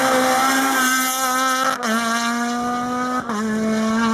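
Honda Civic rally car engine running hard at a steady high pitch, dropping sharply twice, about two seconds in and again a second and a half later, as the driver shifts up under acceleration.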